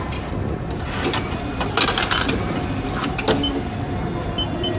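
Subway ticket vending machine handling cash just put in: several sharp clicks and knocks, with three short high beeps in the second half, over steady background noise.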